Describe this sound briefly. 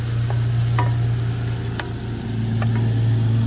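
Onions, peppers and tomatoes sizzling in an electric skillet while being stirred with a wooden spoon, the spoon tapping the pan now and then.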